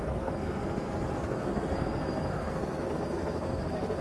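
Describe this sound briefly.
Helicopter engine and rotor running loud and steady, heard from inside the cabin as it descends and sets down on a lawn.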